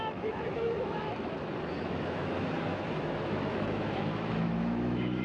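Bus and street traffic noise with scattered voices. Near the end, a steady engine note rises slightly in pitch.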